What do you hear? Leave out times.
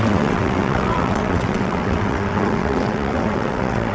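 City street traffic.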